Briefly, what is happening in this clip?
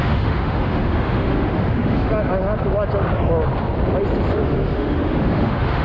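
Steady wind rushing over the microphone while riding a 2021 Honda PCX 125 scooter, with the scooter's single-cylinder engine and road noise underneath.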